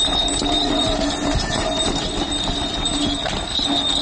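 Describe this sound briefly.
Yoked bulls' hooves pounding on a dirt track as they drag a stone block, with a few sharp rising-and-falling shouts from the men driving them on.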